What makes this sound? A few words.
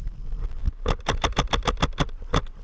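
paintball gun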